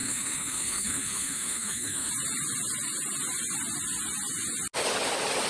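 A loud, steady static-like hiss for about five seconds that cuts off abruptly. It is followed by the even rushing of a waterfall.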